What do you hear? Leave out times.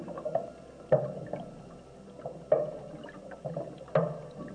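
Water heard underwater through a submerged camera's housing: a muffled, gurgling wash with frequent irregular soft knocks and clicks.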